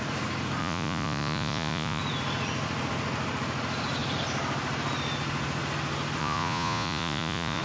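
A steady low engine hum, with short chirping bird calls over it three times.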